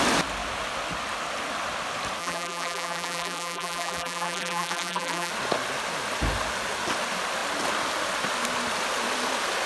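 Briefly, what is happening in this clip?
Shallow, fast-flowing creek rushing and splashing over rocks.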